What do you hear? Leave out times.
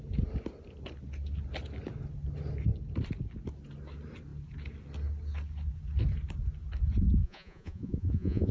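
Uneven low rumble with scattered clicks and soft knocks, the handling noise and footsteps of someone carrying a phone around on asphalt.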